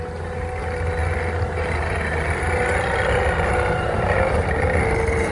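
Caterpillar compact track loader's diesel engine running steadily under load, with a faint steady whine above the low hum, as it drives on its tracks and scrapes dirt with its grapple bucket.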